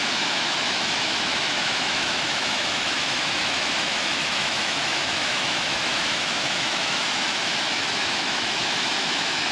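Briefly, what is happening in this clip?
Steady rushing of a tall waterfall plunging down a canyon wall, an even hiss with no breaks or changes.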